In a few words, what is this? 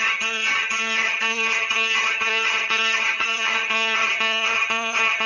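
fire alarm horn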